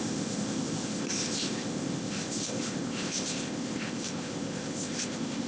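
Flesh and Blood trading cards sliding and flicking against one another as a stack is thumbed through by hand: a string of short, crisp swishes starting about a second in, over a faint steady hum.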